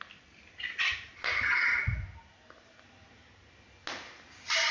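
Canvas collection bag being handled and shaken: cloth rustling with several sharp flapping snaps and a dull thump about two seconds in. No motor running.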